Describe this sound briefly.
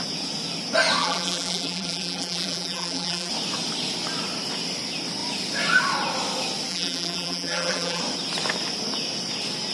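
Steady, high-pitched drone of an insect chorus, with a few birds calling over it now and then.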